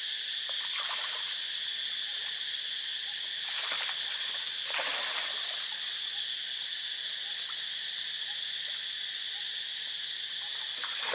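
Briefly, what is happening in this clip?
A steady, high-pitched insect chorus, with a few brief water splashes from macaques moving in shallow water.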